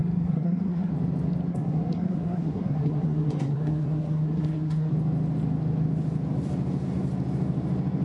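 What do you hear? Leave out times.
KiHa 54 diesel railcar under way, heard from inside the car: the diesel engine drones steadily under power.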